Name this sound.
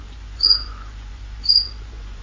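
cricket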